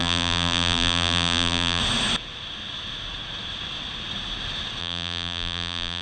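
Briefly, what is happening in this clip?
Motorcycle riding at road speed, its engine running under loud, steady wind rush on the microphone.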